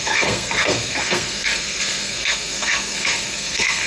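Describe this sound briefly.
Pork chops frying in a skillet, a steady sizzle as they are browned.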